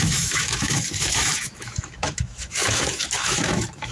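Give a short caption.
Plastic bags and plastic wrap crinkling and cardboard rustling as discarded vegetables are rummaged through by hand, with scattered knocks as a plastic crate and produce are moved.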